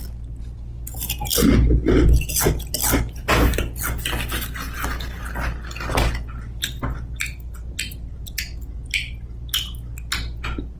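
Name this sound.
chewing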